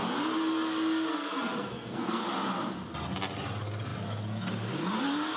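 Car engine revved up and held at high revs, dropping back, blipped briefly, then revved up and held high again, as the driver tries to spin the car around on the throttle without success.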